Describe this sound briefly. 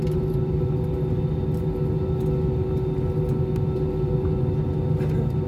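Jet airliner's engines and cabin air heard inside the cabin while taxiing: a steady low drone with a steady humming tone over it.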